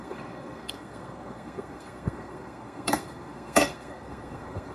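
Spoon and fork clinking against a plate while eating: a few short sharp clicks, a pair about three seconds in and the loudest just after, over a low steady room background.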